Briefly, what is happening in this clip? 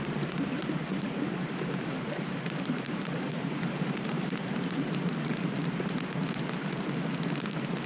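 Campfire of small sticks and branches crackling, with many irregular sharp pops over a steady low hiss.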